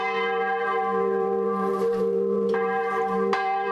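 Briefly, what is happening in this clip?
Large bronze church bell hung 'en rétrograde', being swung up by hand.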